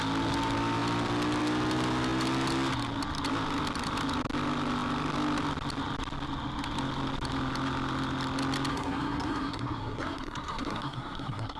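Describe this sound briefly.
Motorcycle engine on the move, heard from the rider's camera over a steady rush of wind and road noise.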